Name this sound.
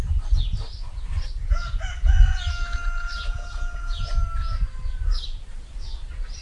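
rooster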